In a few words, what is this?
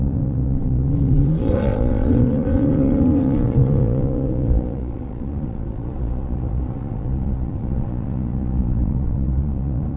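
car engine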